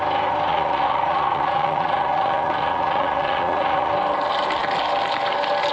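Twin-shaft shredder running, its motor and gear drive giving a steady whine, while the toothed blades catch and crunch through whole green fruit, the crunching heaviest about four and a half seconds in.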